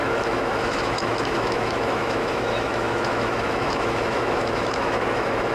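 Steady tyre and road noise of a car cruising at about 55 mph on concrete pavement, heard from inside the cabin, with scattered light ticks.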